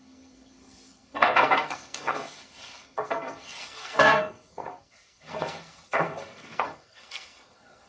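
Heavy battle ropes whipped up and down and slapping the floor in an uneven string of loud slaps, starting about one and a half seconds in, with a faint steady hum before them.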